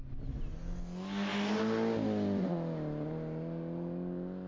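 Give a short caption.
Toyota 86's FA20 flat-four running through a Remark Bose Edition muffler-delete axleback exhaust. It starts cold and holds a steady high idle.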